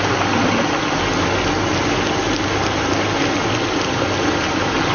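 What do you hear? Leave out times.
Potato slices sizzling as they deep-fry in a large pan of hot oil, over street traffic noise.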